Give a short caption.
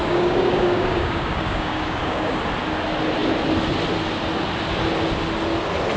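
Heavy rain pouring down in a steady dense hiss.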